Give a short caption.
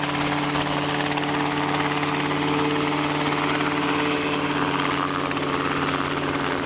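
Rotorway kit helicopter running at flight power: a steady, unbroken drone of engine and rotor, with a few steady tones over a dense rushing noise.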